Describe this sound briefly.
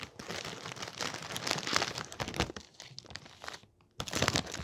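Plastic instant-noodle wrapper crinkling and tearing as it is opened and the noodle block and seasoning sachets are pulled out by hand. There is one long stretch of crinkling.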